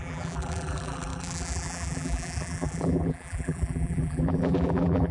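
Road traffic going past: a motor vehicle's engine and tyre noise swells and fades, with wind rumbling on the microphone, loudest near the end.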